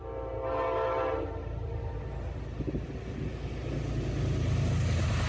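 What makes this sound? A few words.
train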